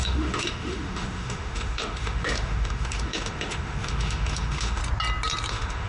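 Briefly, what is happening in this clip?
Spoon clinking and scraping against a small stainless steel bowl while marinade is spooned out, a string of short ringing clinks.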